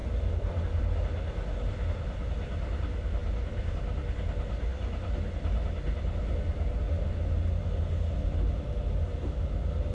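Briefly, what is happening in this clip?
Passenger train running along the line, with a steady low rumble of wheels on rails.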